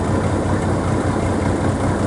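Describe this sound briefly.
Car engine idling steadily.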